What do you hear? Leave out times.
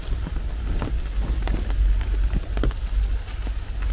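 Rain in a forest: a steady light patter, with a few louder single drops falling at irregular moments onto leaves close by.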